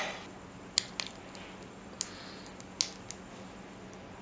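Light handling noises from a cheese sauce container being opened and handled: a short rustle near the start, then several faint clicks and taps.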